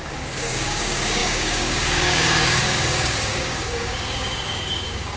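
A road vehicle passing by, its engine hum and tyre noise swelling to a peak about halfway through and then fading.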